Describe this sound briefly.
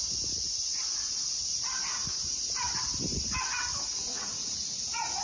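Steady high-pitched chorus of insects.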